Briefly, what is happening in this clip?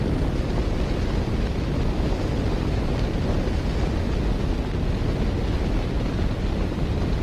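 Steady wind buffeting a hood-mounted microphone on a moving 2018 Ford Mustang GT, with the low rumble of its V8 and the tyres on the road underneath.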